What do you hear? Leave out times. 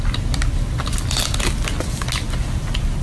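Snack wrapper crinkling as it is handled and opened: faint, irregular sharp crackles.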